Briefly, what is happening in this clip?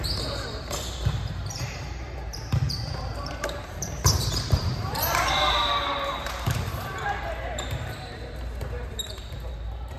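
Volleyball rally on an indoor court: sharp ball contacts, short squeaks of sneakers on the court surface, and players' shouts, all echoing in a large gym hall.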